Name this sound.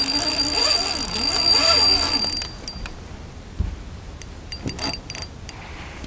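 fishing reel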